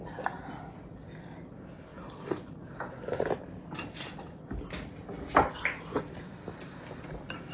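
People eating: metal spoons and forks clinking and scraping against plates, with chewing in between. A sharper click stands out a little over halfway through.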